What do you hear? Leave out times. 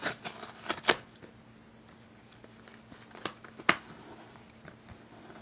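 A small Cairn terrier–Shih Tzu mix dog biting and tearing at a thin cardboard box: about a dozen sharp crackles and rips at uneven intervals, with quieter stretches between.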